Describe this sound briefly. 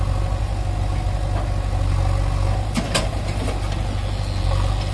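Diesel engines of a Swaraj 744 FE three-cylinder tractor and a JCB backhoe loader running steadily at low revs.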